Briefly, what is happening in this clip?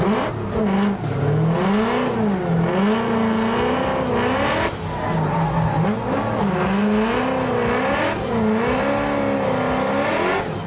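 Ford Mustang V8 drift car's engine revving up and down over and over.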